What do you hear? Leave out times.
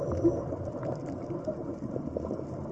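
Scuba regulator exhalation heard underwater.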